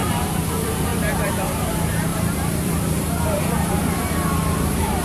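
A crowd's voices calling out over a steady low engine hum from a vehicle running idle close to the microphone.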